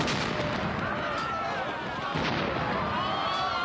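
Loud bangs, one just after the start and another a little past two seconds, over a dense, continuous din with many overlapping voices, like a battle or crowd scene.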